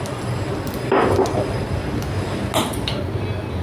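Hot mustard oil in a wok spitting with a few sharp pops, one about a second in and another sharper one near three seconds.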